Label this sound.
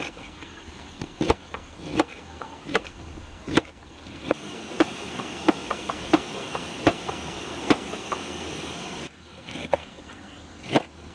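stream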